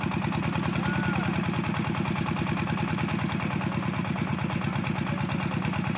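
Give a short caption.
Old stationary diesel engine running steadily under load, driving a tubewell pump with a rapid, even knocking beat.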